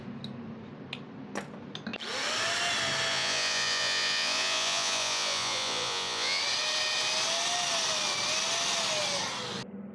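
Handheld power drill running for about seven and a half seconds with a wavering pitch, cutting off suddenly near the end. A few light metallic clicks come before it starts.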